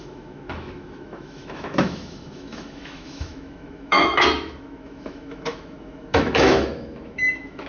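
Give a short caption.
Panasonic microwave oven.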